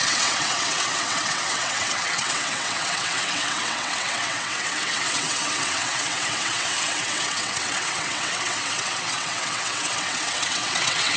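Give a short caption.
Steady rolling noise of a G-scale model train's caboose wheels running along the rails, heard from on board.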